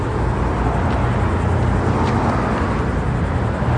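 Steady low rumble of outdoor background noise, with a couple of faint clicks.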